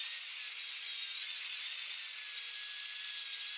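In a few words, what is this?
angle grinder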